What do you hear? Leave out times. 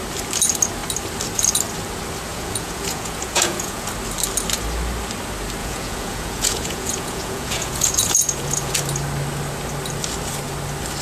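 Short bursts of rustling and light clicking, several times, as a cat paws at a dangled string among potted plants, shaking leaves and stems and tapping the pots.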